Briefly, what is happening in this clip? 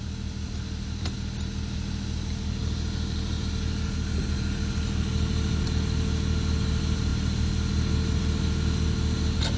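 Steady hum of an engine running in the background, with scattered sharp metal clicks and knocks as a formwork tensioner clamp is slid onto a tie rod and tightened by hand.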